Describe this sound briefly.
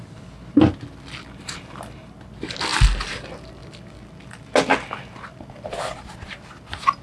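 Fabric tote bag and a plastic bag of coins rustling as they are handled, with several sharp knocks and a dull thump as a banknote bundle and a coin bag are set down on a wooden table. The coins clink in their plastic bag.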